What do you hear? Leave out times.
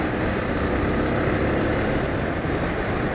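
Motorcycle riding through traffic: steady engine, road and wind noise on the helmet microphone, with two vehicle horn honks.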